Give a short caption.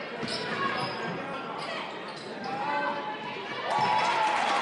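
Basketball dribbling and bouncing on a hardwood gym floor, with players and spectators shouting, in a large echoing gym.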